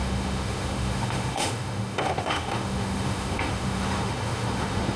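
A few sharp clicks and knocks of kitchen utensils as ground pepper is spooned from a spice container into a nonstick frying pan of simmering sauce and stirred with a wooden spatula; the loudest click comes about one and a half seconds in, then a quick cluster of lighter taps. A steady low hum sits underneath.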